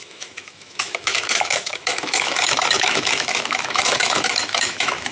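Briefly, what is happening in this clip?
Wire whisk beating thick yeast pancake batter in a glass bowl.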